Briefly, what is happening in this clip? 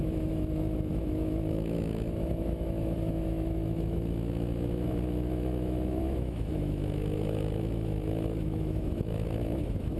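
BMW R 1150 GS flat-twin boxer engine running through an aftermarket Fresco exhaust, revs rising and falling with throttle while riding on gravel, with some clatter and scrape from the loose surface.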